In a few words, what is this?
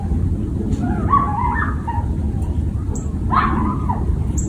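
dog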